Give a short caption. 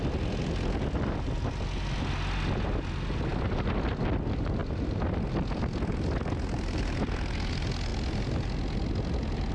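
1961 Massey Ferguson 35's 2.3-litre four-cylinder diesel engine running steadily under load as it pulls a two-furrow mounted plough through the soil.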